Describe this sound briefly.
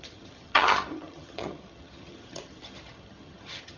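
Long hair being handled by hand, run through and flipped over the shoulders: a few brief rustles.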